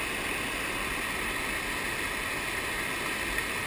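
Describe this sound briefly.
Shallow river rapids running over a bedrock slide: a steady, even rush of water.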